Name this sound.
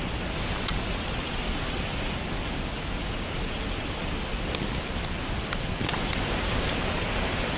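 insect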